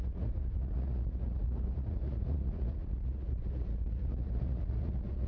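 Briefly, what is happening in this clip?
Strong storm wind buffeting the microphone in a steady low rumble, over heavy surf breaking on a rocky shore.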